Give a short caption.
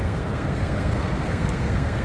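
Ocean surf breaking on a beach: a steady roar, with a low wind rumble on the microphone.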